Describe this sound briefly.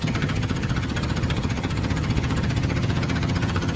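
2004 Honda VTX1300's V-twin engine running on a start-up test.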